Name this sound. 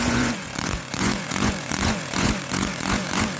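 model aircraft engine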